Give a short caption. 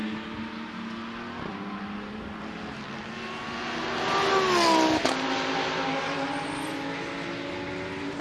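Lamborghini Huracán Super Trofeo EVO2's naturally aspirated 5.2-litre V10 pulling through the gears.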